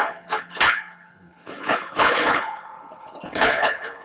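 Galvanized steel brackets clinking and clanking against square steel tubes as they are slid on and fitted by hand: several sharp metal knocks with brief ringing, and a short scrape about two seconds in.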